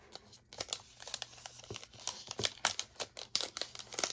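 Thin clear plastic protective wrap on a new laptop crinkling in irregular crackles as it is pulled back and handled, starting about a second in.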